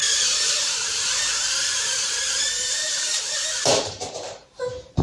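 Small four-propeller toy quadcopter with its motors and propellers spinning at speed, giving a steady high-pitched whine. The whine stops about four seconds in with a sharp knock, followed by a few more knocks and a thump near the end.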